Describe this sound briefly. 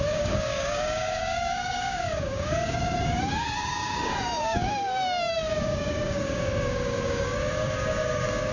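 A small drone's electric motors and propellers whining.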